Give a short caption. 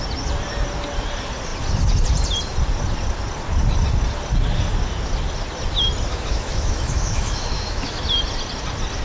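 Outdoor natural ambience: a steady high insect trill runs throughout.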